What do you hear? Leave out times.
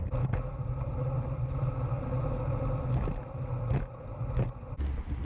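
Wind buffeting and road rumble picked up by a camera mounted on a racing bicycle during a race.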